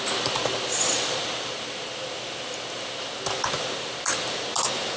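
Computer keyboard keystrokes, sparse: a quick run of soft clicks in the first second, then about five separate clicks after three and a half seconds, over near silence.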